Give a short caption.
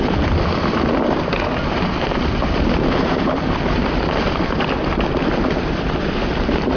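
Mountain bike ridden fast down a leaf-covered forest trail: a steady rush of wind on the microphone with tyre noise over leaves and dirt, broken by repeated knocks and rattles as the bike goes over bumps.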